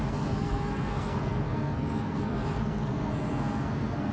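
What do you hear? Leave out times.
ASV RT-40 compact track loader's diesel engine running steadily, heard from inside the cab while the bucket pushes and grades loose dirt.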